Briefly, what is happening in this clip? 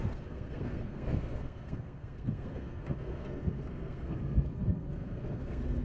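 Strong wind buffeting a vehicle as a steady low rumble, with rain on the windshield and a few sharp ticks.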